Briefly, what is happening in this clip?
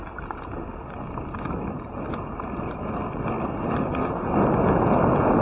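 Ride noise from a bike-mounted camera: bicycle tyres rolling on asphalt with wind on the microphone and light rattling clicks from the bike.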